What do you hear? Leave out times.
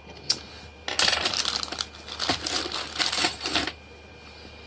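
Loose metal wrenches clinking and rattling against each other as they are rummaged through in a bag, in irregular bunches of sharp clicks.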